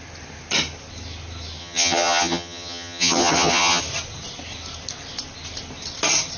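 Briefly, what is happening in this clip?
Metal spatula clanking and scraping against a large metal pot while stirring and tossing a big batch of vegetable fried rice: many irregular sharp clinks, with a few longer scrapes.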